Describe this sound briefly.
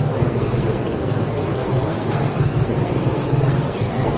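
A bird calling over and over.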